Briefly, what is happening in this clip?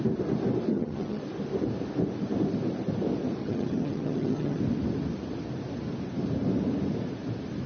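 Heavy rain falling steadily on forest foliage.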